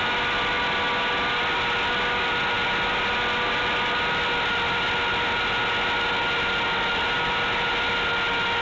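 Align T-Rex 450 Sport electric RC helicopter running: a loud, steady whine from the motor and drive gears over a rushing noise from the rotors, its pitch wavering slightly.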